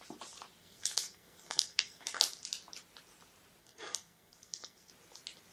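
Irregular bursts of rustling and crinkling as kittens are handled and stroked on a blanket, loudest about halfway through.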